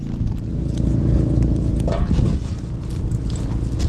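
A small engine running steadily, getting louder about a second in.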